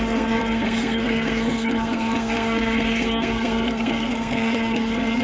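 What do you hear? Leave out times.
Smartmatic vote-counting machine's built-in receipt printer running without pause, feeding out a long re-zero report: a steady motor whine with a fast, regular ticking.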